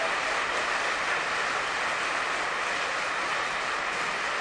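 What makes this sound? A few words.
applause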